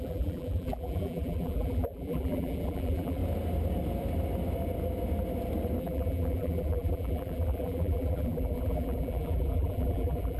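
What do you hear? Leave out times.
Cessna 150's four-cylinder Continental O-200 engine and propeller running steadily, heard from inside the cabin.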